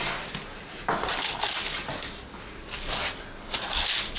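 Light paper rustling and soft taps as baked almond cookies are lifted off parchment paper and set down on a paper doily. The loudest tap comes about four seconds in.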